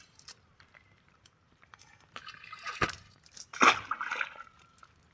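Wet, freshly netted rohu and a cast net rustling and slapping on dry grass. A few scattered crunches start about halfway through, then one sharp slap about three seconds in and a short rustling flurry about a second later.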